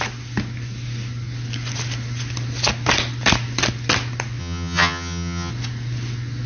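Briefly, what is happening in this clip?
Tarot cards being shuffled and laid out.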